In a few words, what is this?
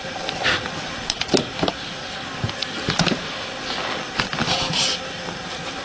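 clicks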